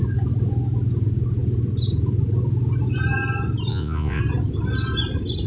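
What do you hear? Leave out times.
A steady high-pitched insect drone with birds chirping over it.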